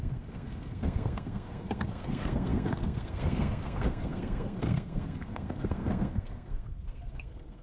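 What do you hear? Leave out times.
A sail's cloth rustling and crinkling as it is gathered and handled by hand, in irregular swells, with wind noise on the microphone.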